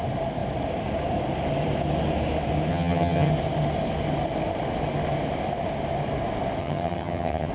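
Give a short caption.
Steady rushing wind and road noise of a bicycle ride in traffic, picked up by a GoPro Hero 2 mounted on the bike.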